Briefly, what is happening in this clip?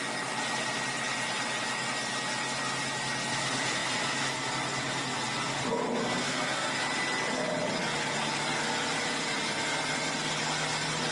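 1970s Hoovermatic De-Luxe T5004 twin-tub washing machine running.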